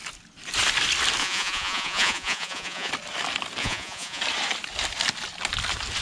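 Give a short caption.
Dry bark strips, twigs and leaves crackling and rustling.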